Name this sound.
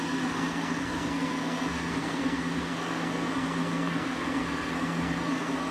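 CNC mill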